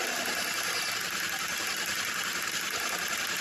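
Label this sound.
lathe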